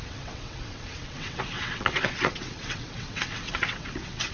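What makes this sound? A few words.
paper pages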